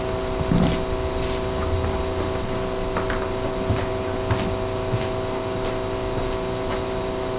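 Steady electrical mains hum with a few faint knocks now and then.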